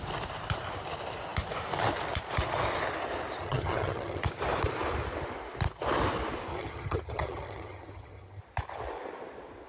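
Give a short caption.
Shotguns firing on a driven shoot.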